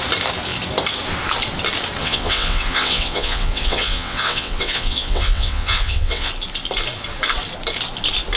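Lala clams stir-frying in a wok: a steady sizzle, with the metal wok ladle scraping and clacking against the wok and the clam shells. Near the end the sizzle drops away and a low rumble takes over.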